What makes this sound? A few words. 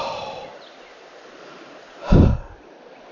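sigh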